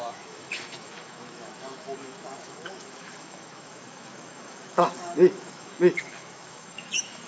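A steady high insect drone, like crickets, with a few short, sharp macaque calls, three close together about four and a half to five and a half seconds in.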